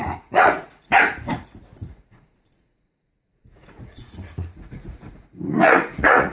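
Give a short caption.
Dog barking in volleys of several barks with short pauses between them: excited play barking at a balloon.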